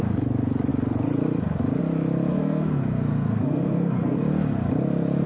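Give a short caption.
GPX Moto FSE300R dirt bike engine revving up and down with the throttle while riding.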